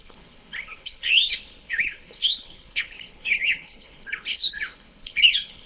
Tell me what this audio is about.
A morning birdsong.